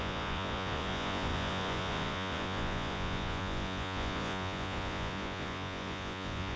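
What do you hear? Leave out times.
Steady rush of ocean surf washing against the rocks below, mixed with wind.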